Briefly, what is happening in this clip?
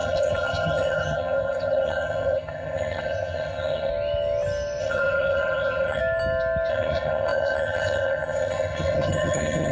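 Wind chimes ringing: many clear tones struck at irregular moments, each ringing on and overlapping the others.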